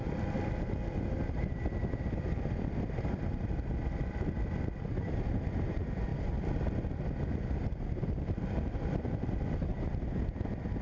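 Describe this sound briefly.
Motorcycle engine running at road speed, heard from the moving bike under a heavy rush of wind on the microphone. The engine's note holds steady and shifts in pitch now and then.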